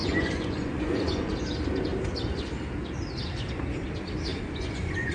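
A flock of Eurasian tree sparrows chirping: many short, quick chirps overlapping all through, over steady low background noise.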